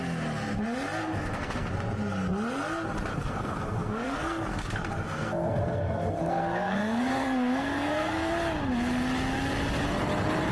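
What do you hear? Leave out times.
Toyota A90 Supra's turbocharged engine through a catless downpipe and full aftermarket exhaust. It opens with a full pull on the dyno.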